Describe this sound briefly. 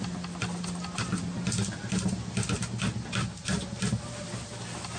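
Soft pastel stick dabbed against primed matte board.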